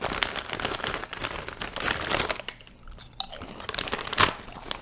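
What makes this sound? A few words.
chewing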